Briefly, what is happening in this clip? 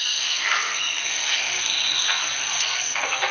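Steady high-pitched buzzing of a tropical insect chorus, with a few faint short squeaks over it.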